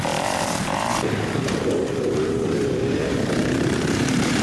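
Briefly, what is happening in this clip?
Motocross dirt bike engines revving hard through a corner. The engine note climbs, drops at each shift or roll-off, and climbs again, over and over as several bikes pass in turn.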